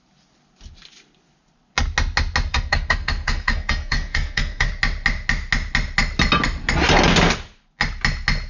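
Brass hammer rapidly tapping a steel punch, about five or six blows a second, each with a short metallic ring, driving a stuck pinion gear out of a three-jaw lathe chuck body. The tapping starts about one and a half seconds in, stops briefly near the end, then starts again.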